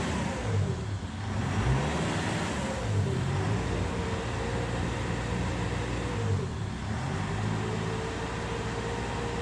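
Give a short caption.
The 2.5-litre four-cylinder turbo diesel engine of a Mitsubishi Challenger runs in park and is revved up and down again and again.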